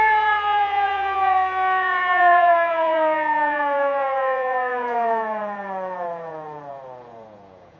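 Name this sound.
siren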